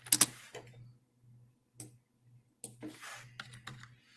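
A few faint, scattered clicks of a computer mouse and keyboard, over a low hum.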